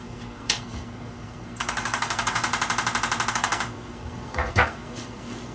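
Arthrostim chiropractic adjusting instrument firing a rapid, even train of taps, about ten a second, for about two seconds. A sharp click comes just before it and a couple of knocks come shortly after it.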